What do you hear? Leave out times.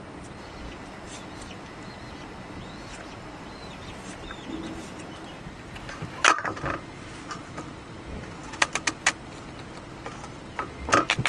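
Knife cutting a peeled green vegetable into chunks over a metal plate, the pieces and the blade clinking against the steel.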